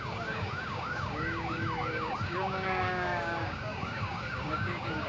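Siren sounding in a fast yelp, its pitch sweeping up and down about three to four times a second, with a few held steady tones partway through.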